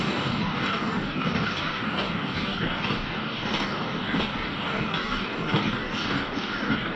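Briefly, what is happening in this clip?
Goods train hauled by a 2-10-0 steam locomotive, ÖBB No. 42-2714, on the move: a steady, dense rumble with the clatter and knocking of the wagons on the rails.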